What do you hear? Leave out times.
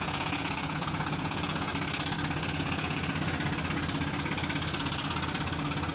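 Steam omnibus running steadily along the road as it passes.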